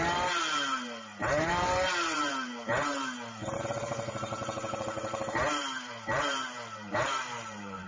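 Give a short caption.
Yamaha RX King 135 single-cylinder two-stroke engine running through an aftermarket silencer.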